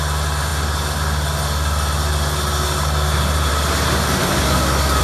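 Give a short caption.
Skid steer loader engine running steadily with a low hum as the machine drives over a gravel driveway.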